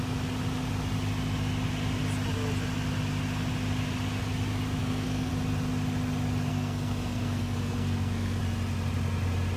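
Single-engine light airplane's piston engine and propeller droning steadily, heard from inside the cockpit during the landing approach and touchdown. The pitch lowers slightly about halfway through.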